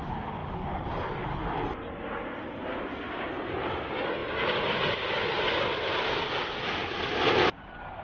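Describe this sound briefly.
Blue Angels F/A-18 Super Hornet jets flying past overhead: steady jet engine noise with slowly sweeping tones as they pass.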